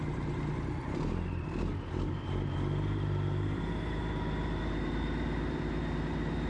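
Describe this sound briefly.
Semi truck's diesel engine running at low, steady revs while the truck backs into a loading dock.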